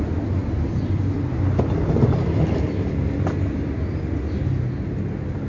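A tram running past on its rails: a steady low rumble and motor hum that swells about one and a half to two and a half seconds in, with a few sharp clicks over it. Faint bird chirps sit above.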